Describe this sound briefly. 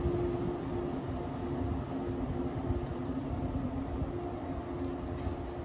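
Shinano Railway 115 series electric train pulling away along the platform, its running rumble fading as it goes, with a steady low hum underneath.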